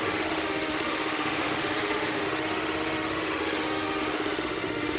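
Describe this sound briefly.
A small engine running steadily.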